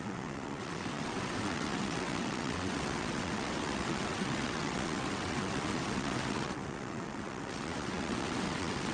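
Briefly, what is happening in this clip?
Steady rush of a fast-flowing shallow river. The hiss dulls and brightens a few times.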